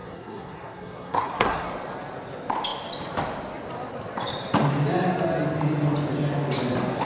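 A handball smacked by hand against the front wall and bouncing on a wooden court floor during a rally: about eight sharp smacks at uneven gaps, the loudest about one and a half seconds in, each echoing briefly in a large hall.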